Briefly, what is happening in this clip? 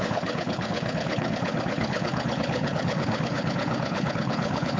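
John Deere styled AR tractor's two-cylinder engine running steadily at low speed, with a fine, even beat of firing pulses throughout.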